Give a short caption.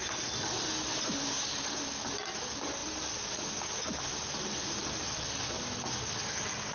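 Chopped onion and ginger paste sizzling in a little oil in a stainless steel kadai while a steel ladle stirs and scrapes it, with frequent light clicks of the ladle against the pan.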